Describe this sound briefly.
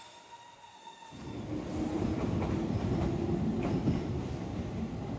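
Keihan 800 series train drawing in alongside the platform. A faint steady whine comes first.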